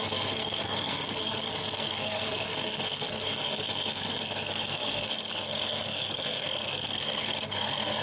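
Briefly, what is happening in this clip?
Yaskawa SGMP-02A8YR11 AC servo motor running steadily on a test stand, driven from a robot controller: an even machine hum with a constant high whine that starts suddenly and does not change.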